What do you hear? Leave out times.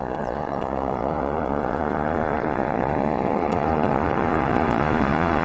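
A vintage car pulls up.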